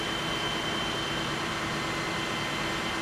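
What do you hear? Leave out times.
Steady drone of parked London Fire Brigade Mercedes-Benz diesel fire engines left running at the scene.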